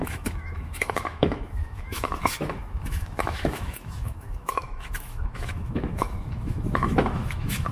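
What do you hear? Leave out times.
Pickleball paddles striking the plastic ball.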